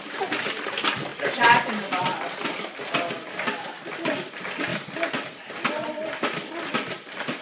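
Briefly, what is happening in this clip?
A baby bouncing in a Jumperoo baby jumper: a busy, uneven clatter and rattle of its plastic seat, toys and frame, with the baby's wordless vocal sounds mixed in.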